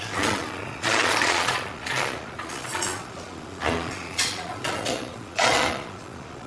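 Kitchen handling sounds as rotis are made: a series of knocks, rustles and clatters of a roti and utensils being handled, the sharpest about five and a half seconds in, over a steady low hum.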